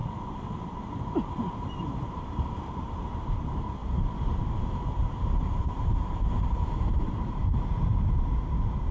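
Whitewater rapids rushing around an inflatable raft, with wind buffeting the microphone. The low rumble and buffeting grow stronger about halfway in, with a couple of sharp thumps near the end, over a faint steady whine.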